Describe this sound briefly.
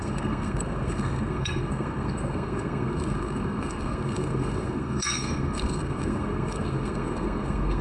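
Metal spoon clinking against a ceramic bowl while cutting up a fried egg over rice.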